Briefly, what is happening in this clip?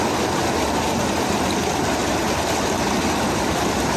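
A shallow, rocky stream rushing and splashing over stones in a steady, continuous flow.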